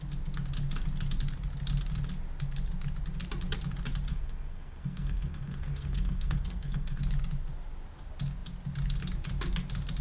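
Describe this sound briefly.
Typing on a computer keyboard: runs of quick keystrokes with short pauses between them, over a low steady hum.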